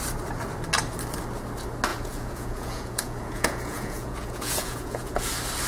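A package being handled and opened by hand: rustling and rubbing of its wrapping, with several short sharp clicks or taps, and a longer rustle about four seconds in.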